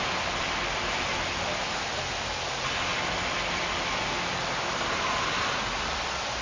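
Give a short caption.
Large show fountain's water jets spraying and splashing down into the basin: a steady hiss of falling water.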